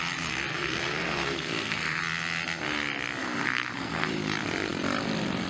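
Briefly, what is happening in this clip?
Motocross bike engines revving hard as riders pass close by, the engine notes rising and falling with the throttle and as each bike goes by. The bikes are small four-stroke dirt bikes of the Honda CRF 230 class.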